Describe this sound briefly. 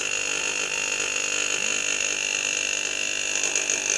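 A steady electrical hum with a high, even whine, unchanging throughout.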